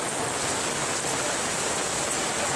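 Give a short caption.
Heavy rain falling steadily, an even hiss of rain on the wet road and on plastic rain ponchos.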